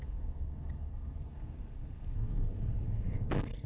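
Car driving, its engine and road noise heard as a steady low rumble inside the cabin through a dashcam microphone. About three and a half seconds in comes a brief loud noise, and the sound cuts off abruptly just after.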